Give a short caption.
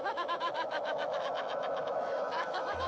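A voice laughing in rapid, even pulses.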